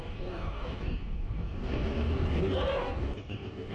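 Diesel pro stock pulling tractor's engine running loud with a heavy low rumble, a voice talking over it; the rumble drops away near the end.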